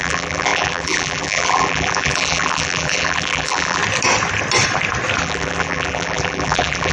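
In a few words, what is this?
ladle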